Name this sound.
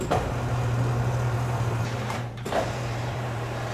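kitchen machine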